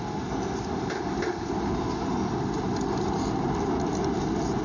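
Aerosol spray-paint can being shaken, its mixing ball rattling about four times a second from about two and a half seconds in. Under it, a steady low rumble of street traffic.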